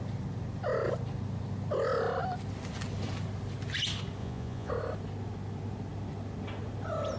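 Domestic cats chattering at a bird through a window: a series of short chirps and trills, about six in all, with one higher, sharper chirp about three and a half seconds in.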